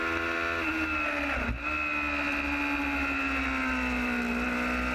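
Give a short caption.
Racing superbike engine at high revs from onboard the bike, its pitch climbing and dropping as it runs through the gears.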